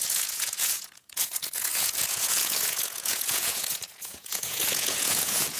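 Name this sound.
plastic bag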